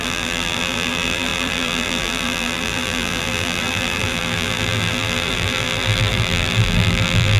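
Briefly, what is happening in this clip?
30-foot New Zealand-style jet boat running at speed.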